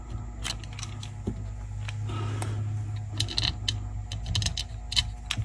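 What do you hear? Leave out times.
Irregular small clicks and taps of fingers and a small tool handling the metal and plastic parts of a cassette deck's tape transport and motor circuit board, over a steady low hum.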